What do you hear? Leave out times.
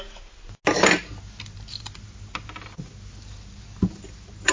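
Steel motorcycle exhaust pipes being handled on a workbench: irregular clunks, knocks and scraping as the downpipe is lifted, turned over and set down, with rubbing from the heat-wrap tape.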